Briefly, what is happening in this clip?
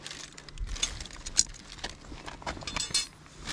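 Plastic bag crinkling and rustling in a gloved hand in short irregular bursts.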